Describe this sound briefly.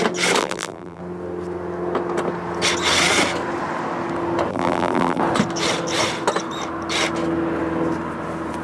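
Cordless drill/driver backing screws out of an aluminum trailer drip cap in short, repeated bursts. A steady low hum runs underneath.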